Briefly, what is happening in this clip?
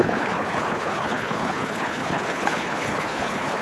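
Steady wash of wind and harbour water, with wind buffeting the microphone and a couple of small knocks.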